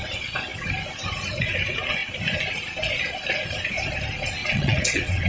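Heavy rain falling on paved ground and leaves, an even hiss with scattered sharp ticks of drops and a low rumble underneath.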